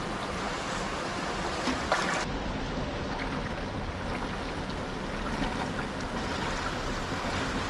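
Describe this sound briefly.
A shallow, fast river rushing steadily over rocks, with a few short, sharp knocks scattered through it.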